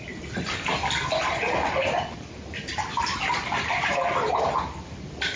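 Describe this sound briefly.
Hands sloshing bath water back and forth in a filled bathtub.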